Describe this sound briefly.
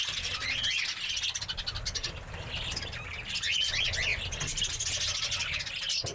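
Budgerigars chattering: a constant, busy mix of short chirps and squawks.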